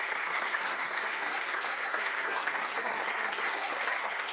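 A room full of footballers applauding together, dense and steady clapping, in welcome of a new teammate.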